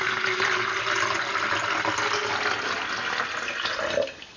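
Water pouring in a steady stream from a plastic tub into a hollow 3D-printed PLA form as it fills. The pour stops about four seconds in.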